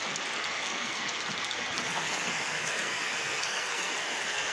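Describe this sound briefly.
Steady rain falling, an even hiss.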